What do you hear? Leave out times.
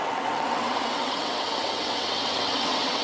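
Steady mechanical running noise of an industrial continuous fryer line, its conveyor and motors, with a few faint clicks.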